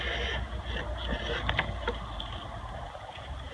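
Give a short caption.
Thoroughbred gelding trotting on a sand arena: soft, irregular hoofbeats in the sand.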